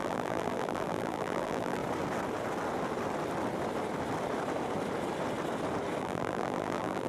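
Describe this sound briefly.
EN57 electric multiple unit running at speed, heard from on board.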